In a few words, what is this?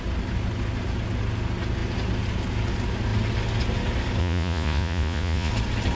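van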